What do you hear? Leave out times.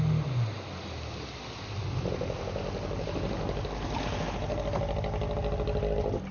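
Small tiller outboard motor on an aluminum fishing boat running steadily.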